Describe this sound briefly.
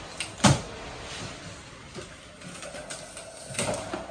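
The cardboard carton of a kids' 12 V ride-on car being opened and unpacked by hand: flaps and packing rustling, with sharp knocks and clacks as parts are handled.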